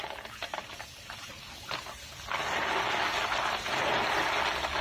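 Tap water running into a bowl of live land snails while hands swish and rub them, with a few sharp clicks of shell against shell; the water runs softer at first and pours louder about two and a half seconds in. The snails are being rinsed of the slime drawn out by salting.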